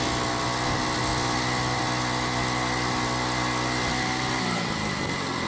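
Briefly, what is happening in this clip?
Petrol engine of a portable bandsaw mill running hard while its band blade cuts through a green ironbark log.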